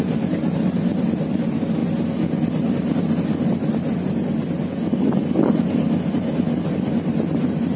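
Passenger ship's engines running with a steady low drone, mixed with the rush of the hull moving through the water.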